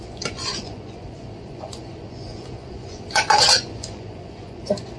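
Metal serving spoon clinking against a serving bowl and plates: a soft scrape about half a second in, a loud clatter of clinks about three and a half seconds in, and one small click near the end.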